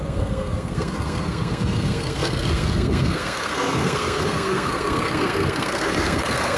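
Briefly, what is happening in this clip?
Riding mud mower's engine running as the machine drives closer, growing steadily louder.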